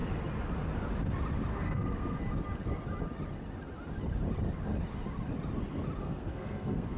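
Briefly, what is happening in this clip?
Wind buffeting the microphone over a steady outdoor background, with faint voices in the distance.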